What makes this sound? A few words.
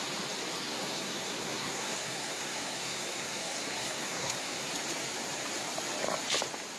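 stream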